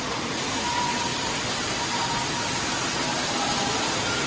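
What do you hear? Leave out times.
Indoor water park ambience.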